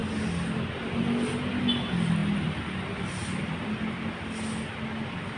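Idling diesel bus engines: a steady rumble with a low, slightly wavering hum, and faint short high hisses every second or so.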